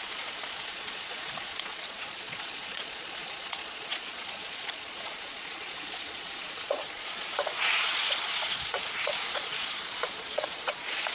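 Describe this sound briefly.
Shallot, garlic and black-pepper pan sauce sizzling in a hot cast-iron skillet.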